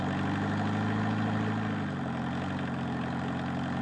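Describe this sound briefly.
1.6-litre VW diesel engine swapped into a 1988 Suzuki Samurai, running shortly after a cold start. Its speed swells up and falls back several times.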